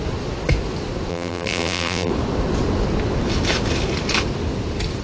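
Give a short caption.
Coconut husk being pried off a sharpened wooden stake by hand: dry fibres crackling and tearing in short bursts.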